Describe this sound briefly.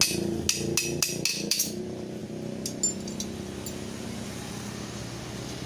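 Hammer blows on steel, knocking the old bushing out of a motorcycle swingarm pivot.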